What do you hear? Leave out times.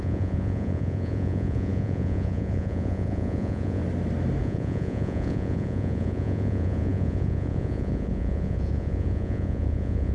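Charter fishing boat's engine running steadily under way, a loud, even low drone mixed with the rush of wind and water past the hull.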